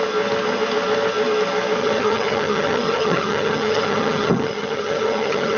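Electric mixer's motor running steadily while kneading sourdough bread dough, with one short knock about four seconds in.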